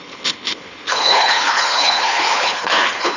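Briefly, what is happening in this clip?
HobbyKing Desert Fox 1:10 electric RC truck driving.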